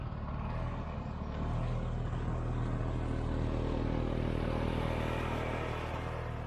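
1967 Ski-Doo Olympic snowmobile's 250cc single-cylinder two-stroke engine running at a steady pace as the sled drives up and passes close by. It gets louder about one and a half seconds in and eases off slightly near the end as the sled turns away.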